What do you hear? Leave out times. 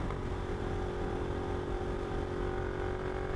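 Ducati Diavel's V-twin engine running under way on the open road, over a steady low rumble of wind and road noise.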